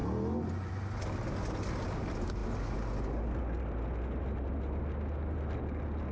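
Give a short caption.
Onboard sound of an LS1 V8 sprintcar running hard around a dirt oval, the engine note steady and loud, dipping and climbing again a few times as the car goes through the turns.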